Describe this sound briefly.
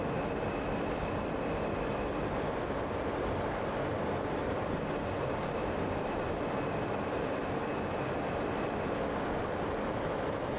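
New York City subway train running through a tunnel, heard from the front car: a steady rumble of wheels on the rails.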